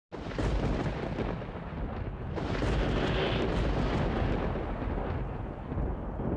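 Film soundtrack of a dense, deep rumble like rolling thunder, starting suddenly a fraction of a second in and swelling louder about three seconds in, then again near the end.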